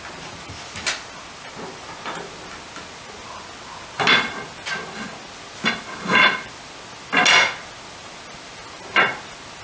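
Wooden banister spindles knocking as a Scottish terrier pushes and pulls at them to work one loose: a series of about seven sharp, irregular clacks, each with a short ring.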